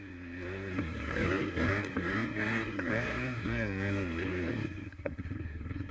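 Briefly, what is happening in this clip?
ATV engine revving hard and easing off in repeated surges while climbing steep dirt slopes, with knocks and rattles from the rough ground.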